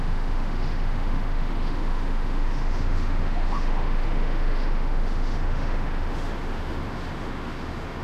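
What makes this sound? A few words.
animal chirps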